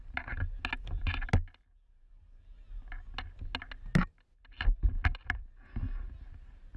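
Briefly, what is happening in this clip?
Kick scooter's small wheels rolling over a wooden plank deck.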